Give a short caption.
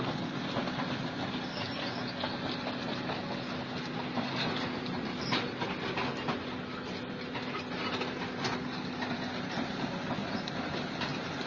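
Heavy excavator machinery running: a steady engine drone under a constant clatter of sharp clicks and cracks, as an excavator-mounted rotary drum cutter grinds rock.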